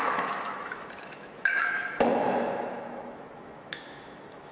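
Ice cubes clinking against a glass container as they are taken out: a few sharp clinks with short ringing, the loudest about two seconds in.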